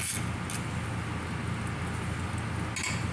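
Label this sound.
ratchet wrench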